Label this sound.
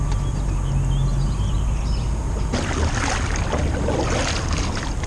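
kayak paddle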